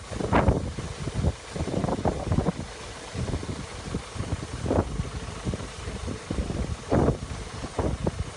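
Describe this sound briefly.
Combine harvester running as its unloading auger pours rapeseed into a trailer: a steady machine drone with the seed running into the heap. Irregular gusts of wind buffet the microphone throughout.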